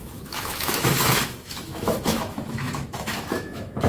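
Packets rustling and knocking against a cardboard box as they are handled and set into it, loudest about a second in.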